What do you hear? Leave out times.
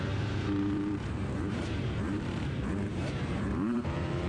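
Motocross dirt bike engines at race throttle, heard close up from the rider's own bike, rising and falling in pitch through gear changes. Several other bikes run close by in the pack.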